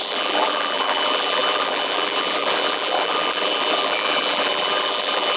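Steady whirring machine hum on an underground train platform, with a few thin whine tones held throughout, beside a stopped electric express train. A brief hiss comes about a third of half a second in.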